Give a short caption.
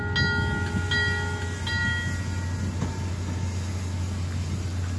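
A double-stack freight train rolls past, its wheels and cars rumbling and rattling.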